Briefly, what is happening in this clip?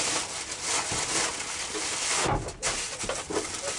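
Aluminium foil crinkling and rustling as it is wrapped around a piece of meat.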